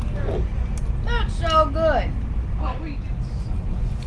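Steady low rumble of a moving passenger train, heard from inside the coach. A voice speaks briefly over it from about a second in to the middle.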